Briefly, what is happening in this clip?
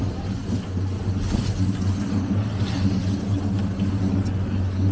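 Gondola lift running as the cabin rides along its cable: a steady low mechanical hum over a rumble.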